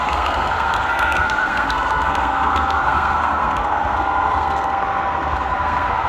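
Model railway coaches rolling past on the layout's track: a steady rolling rattle with small ticks from the wheels, easing a little as the train draws away.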